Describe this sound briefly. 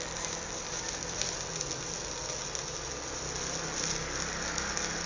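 Stick-welding arc from a Kusama Japan IGBT inverter welder set to 80 amps, burning a 2.5 mm rod.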